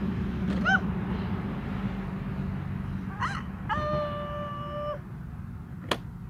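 A toddler's two short, rising-and-falling squeals, then a steady held tone about a second long and a single sharp click, over a low steady hum.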